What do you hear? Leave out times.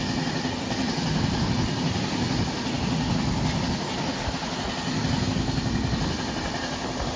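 Passenger train running on the rails, heard from aboard the moving coach.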